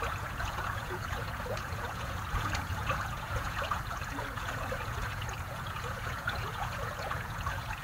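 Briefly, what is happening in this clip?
Shallow stream water running over a pebble bed, a steady trickling with small splashes and crackles throughout.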